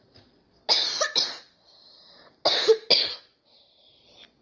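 A person coughing: two double coughs about a second and a half apart.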